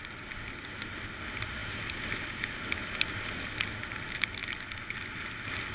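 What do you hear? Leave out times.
Snowboard sliding down a groomed slope: a steady scraping hiss of the board's base and edges on the snow, with small scrapes and clicks along the way.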